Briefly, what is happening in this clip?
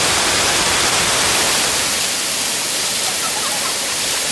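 Steady rushing noise of a waterfall that slowly grows louder.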